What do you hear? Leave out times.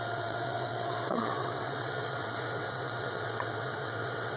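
Steady low electrical mains hum with a faint high whine over it, broken by a few soft clicks and knocks.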